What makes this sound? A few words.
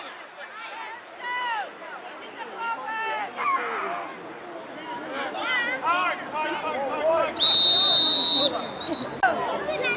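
whistle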